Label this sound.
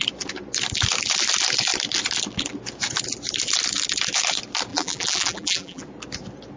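card pack wrapper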